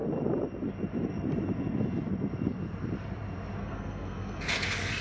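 Diesel freight locomotive running with a steady low rumble, wind buffeting the microphone early on. Near the end comes a short, sharp burst of hissing air.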